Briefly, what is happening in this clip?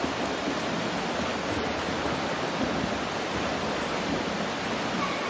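Swimmers splashing as they race freestyle along the pool, a steady wash of churning water. A brief high start signal sounds right at the outset.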